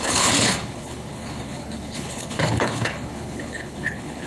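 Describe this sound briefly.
Metal and aluminium parts of a 4T40E automatic transmission clinking and scraping as they are worked apart by hand on a workbench. There are about five short scrapes and knocks.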